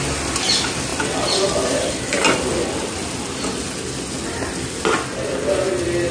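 Spiced chicken pieces simmering in their cooking liquid in a nonstick pan, a steady bubbling hiss, while a steel spoon scoops them out. The spoon clinks sharply a few times, roughly every two and a half seconds.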